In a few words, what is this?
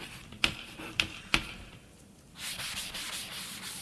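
knocking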